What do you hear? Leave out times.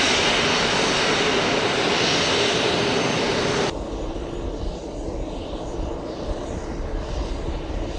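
A steady engine running.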